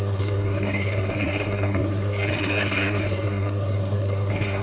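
Wooden ghani (traditional wooden oil mill) running as it grinds powdered copra: a steady low drive hum, with a scraping swish from the wooden pestle in the mortar coming round about every two seconds.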